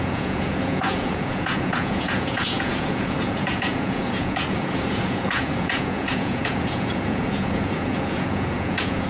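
Chalk tapping and clicking against a blackboard while writing: irregular clusters of sharp taps over a steady background hum.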